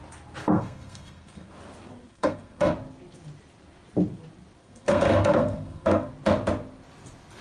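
A series of hollow knocks and creaks, about nine in all and loudest in a cluster about two-thirds of the way through, from a large epoxy-resin boat sculpture shifting as it hangs in lifting straps.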